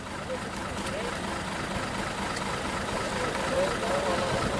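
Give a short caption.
Steady outdoor traffic noise from a queue of stopped trucks, buses and cars with engines idling, and faint voices of people standing among the vehicles.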